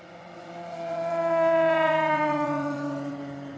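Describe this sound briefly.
Electric 82-inch AT-6 Texan RC model, its Axi motor on 12 cells spinning a 20-inch propeller, giving a pitched propeller note with many overtones.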